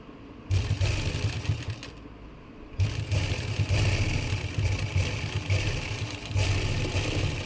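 Black domestic sewing machine stitching a seam: a short run starting about half a second in, a brief pause, then a longer steady run that stops near the end.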